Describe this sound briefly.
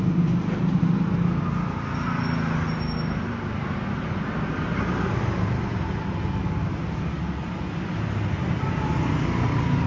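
Motorbike engines passing along a narrow street.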